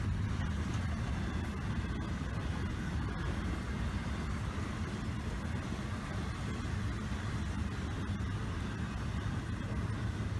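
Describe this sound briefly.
Florida East Coast intermodal freight train's double-stack and trailer cars rolling past close by: a steady, loud rumble of steel wheels on rail with faint scattered clicks.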